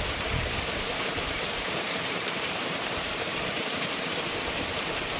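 Small mountain waterfall splashing steadily into a shallow rocky pool, with a couple of brief low thumps about half a second in.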